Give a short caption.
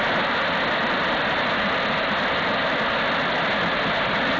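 Steady, loud running noise of a 7¼ inch gauge miniature train rolling along steel rails behind a battery-electric locomotive, an even rushing sound with no engine note and no breaks.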